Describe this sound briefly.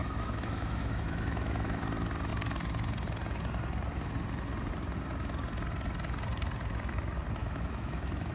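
NYPD helicopter flying low overhead.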